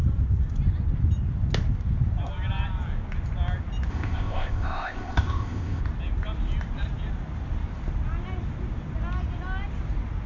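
Wind rumbling on the microphone, with distant voices calling out now and then and one sharp smack about two seconds in: a baseball pitch popping into the catcher's mitt.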